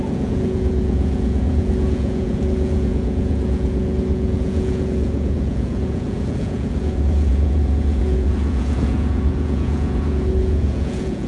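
Car ferry's engine running steadily with a deep hum, heard on board, with wind buffeting the microphone and water rushing past the hull. It cuts off suddenly near the end.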